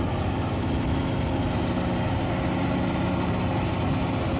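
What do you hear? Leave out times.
Cat 349E hydraulic excavator's diesel engine running steadily under load as it digs and swings.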